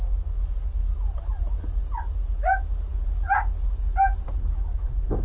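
Steady low electrical hum, with four short high squeaking calls about two to four seconds in, like a small animal's, and a soft knock near the end.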